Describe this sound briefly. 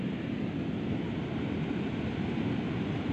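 Heavy ocean surf breaking on a beach: a steady, deep rush of waves.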